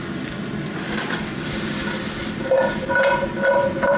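Yellow squash and zucchini sizzling in a hot skillet, a steady frying hiss. From a little past halfway there is a run of rhythmic ringing clinks, about two to three a second, as the sauté is stirred and tossed.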